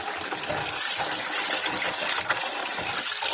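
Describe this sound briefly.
Water from a kitchen tap running into a pot of rice in a steel sink, with a hand swishing the grains to wash them.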